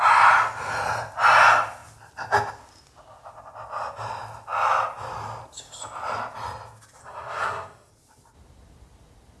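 Heavy breathing and gasps from a couple in an embrace, a breath about every second, loud at first, then softer, stopping about eight seconds in.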